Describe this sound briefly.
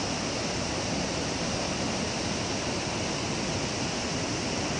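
Kegon Falls and the cascading river below it: a steady, even rush of falling and tumbling water.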